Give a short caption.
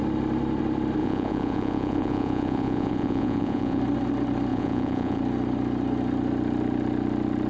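A vehicle's engine running steadily while driving along the road.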